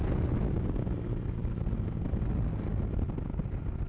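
Motorcycle engine running at steady road speed, with heavy wind rumble on the bike-mounted microphone.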